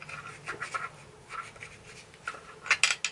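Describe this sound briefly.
Scratchy rubbing and light metallic clicks as a Honda VT700 clutch master cylinder is handled and cleaned in gloved hands, a shop rag worked around inside its bore.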